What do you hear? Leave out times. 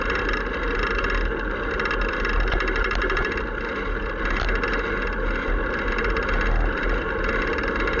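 Steady rush of riding noise picked up by a camera on a moving bicycle, with a dozen or so sharp clicks and knocks scattered through it.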